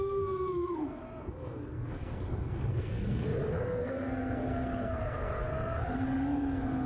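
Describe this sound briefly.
Onboard audio of an Armattan Chameleon FPV quadcopter.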